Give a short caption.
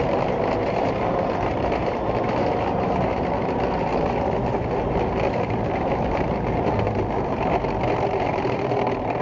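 FV432 armoured personnel carrier under way: its engine running steadily under load, pitch shifting a little, with the rapid rattle of its tracks.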